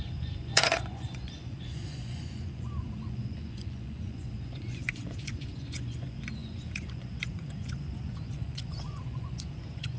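Cooked snail shells clicking as the meat is picked out with a pin, with one sharp crack about a second in. Faint short bird chirps now and then over a steady low rumble.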